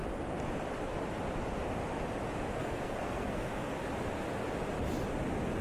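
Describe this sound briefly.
Ocean surf washing in over the shallows: a steady, loud rush of water noise.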